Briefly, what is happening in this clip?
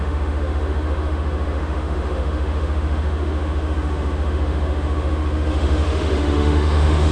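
THN/NKF diesel railcar set pulling away from a station stop. Its diesel engines idle.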